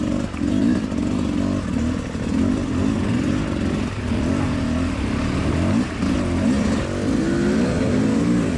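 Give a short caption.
Beta 300 two-stroke enduro bike engine revving up and down under hard throttle on a steep climb, the revs rising and falling again and again.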